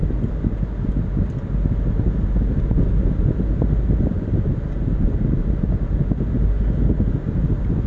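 Steady low rumble of a car driving slowly in traffic, heard from inside the cabin: engine and road noise with a constant hiss over it.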